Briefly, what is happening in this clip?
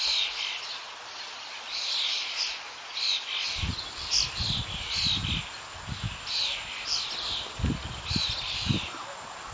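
Small birds chirping in quick, repeated high-pitched phrases.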